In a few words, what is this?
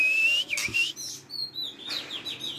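white-rumped shama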